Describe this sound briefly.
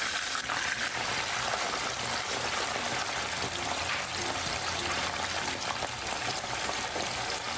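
Marinated pork belly slices frying in hot oil in a pan: a steady, loud sizzle with many small pops and spits.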